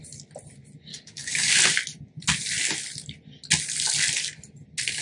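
Hands rubbing and smoothing hotfix-rhinestone transfer tape down onto a rhinestone template: a series of swishing strokes, about one a second.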